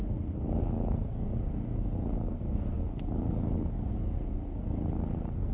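House cat purring steadily while it is petted; the purr swells and eases with each breath, about every second and a half.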